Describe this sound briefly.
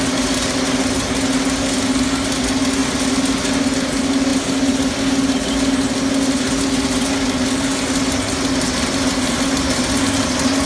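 Chewy-candy wrapping machine with its rotating feed bowl running steadily: a constant mechanical hum with one strong low drone over a dense, even machine noise.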